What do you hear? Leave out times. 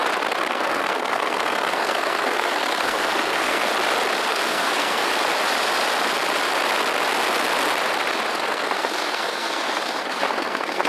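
Motorcycle riding at speed.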